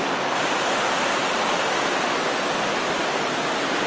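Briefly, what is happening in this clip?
Steady rushing of a creek tumbling over rock cascades and of Cherokee Falls pouring into its pool.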